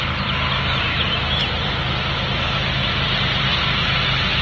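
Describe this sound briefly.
Diesel locomotives of an approaching coal train running with a steady low drone.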